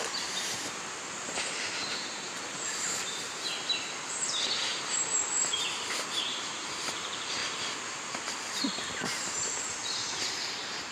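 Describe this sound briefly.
Woodland birds chirping and singing over a steady rushing noise from the nearby waterfall.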